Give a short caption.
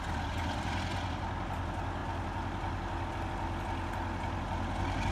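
Class 47 diesel locomotives, with their Sulzer twelve-cylinder engines, pulling away under power.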